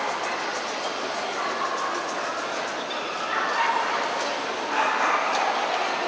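A dog barking several times over the talk of people in the hall.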